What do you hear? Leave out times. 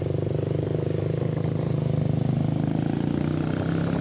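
Motorcycle engine running steadily while riding, heard from the passenger seat, with road and traffic noise.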